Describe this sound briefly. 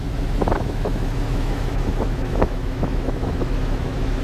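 Wind buffeting a camera's built-in microphone on a ferry's open deck, a heavy, steady low rumble. A faint steady hum from the ship runs underneath.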